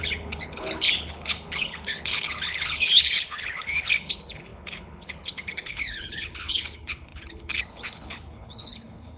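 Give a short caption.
Budgerigars chirping and chattering in many quick, short calls.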